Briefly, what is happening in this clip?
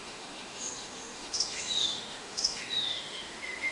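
Many small birds chirping and singing in quick, short, overlapping calls over a steady faint outdoor hiss.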